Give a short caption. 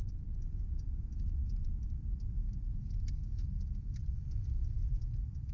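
1995 Ford Taurus driving along a road, heard from inside the cabin: a steady low rumble of road and engine noise, with scattered light clicks and ticks.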